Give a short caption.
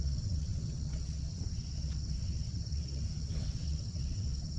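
Steady high-pitched chorus of insects, with a steady low rumble underneath. A few faint soft taps and rustles come from hands pressing loose soil around transplanted seedlings.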